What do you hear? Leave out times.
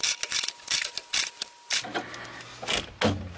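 Pliers tightening a brass threaded-to-PEX adapter onto the Teflon-taped half-inch threads of a spigot pipe, metal on metal.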